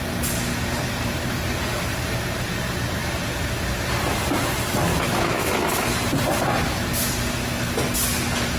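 Steady hum of running industrial machinery on a plastic sheet line. From about halfway through, a couple of seconds of hissing comes in with a few sharp knocks.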